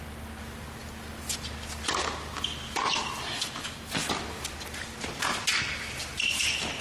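Tennis rally on a hard court: sharp pops of racket strings striking the ball and of the ball bouncing, about one a second, starting about a second in, with a few short high squeaks. Under it is a low hum from the arena crowd.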